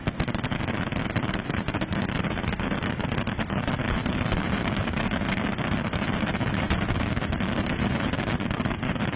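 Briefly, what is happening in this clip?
Aerial fireworks shells bursting in a dense, continuous barrage, the crackle and booms running together into a steady roar.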